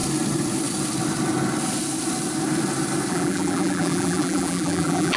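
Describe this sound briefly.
Ribs sizzling on the grate of a running Pit Boss pellet grill: a steady hiss with an even hum underneath.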